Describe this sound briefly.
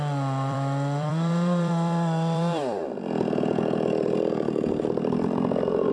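Two-stroke chainsaw bucking a fallen, rotten white fir. The engine note drops into a rough, noisy cutting sound in two long stretches, and between them the engine runs high with a wavering note.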